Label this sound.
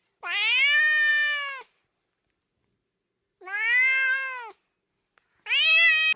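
cat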